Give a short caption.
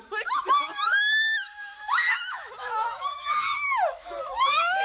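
Several women shrieking and laughing in high, sliding voices, the shrieks overlapping.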